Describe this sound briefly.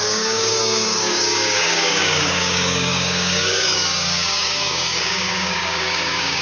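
Zomax ZNG 4303 brush cutter's two-stroke engine revving and running at high speed with a loud hiss.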